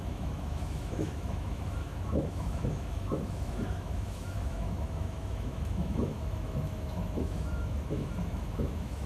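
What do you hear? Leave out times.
Inside a Kawasaki & CSR Sifang C151A metro carriage under way: a steady low rumble of wheels on track.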